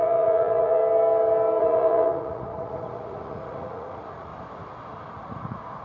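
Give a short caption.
A CSX diesel locomotive's multi-chime air horn sounds the grade-crossing signal over the low rumble of the approaching train. First comes a long sounding that tapers off. After a pause come a long blast, a brief blast and a final long blast.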